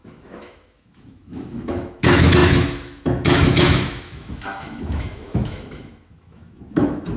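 Pneumatic nail gun firing nails through crown molding, several sharp shots a second or more apart, with smaller knocks between.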